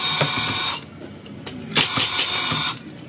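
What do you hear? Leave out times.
Portable cylinder boring machine running with its bar in a bore of a three-cylinder Fiat tractor engine block.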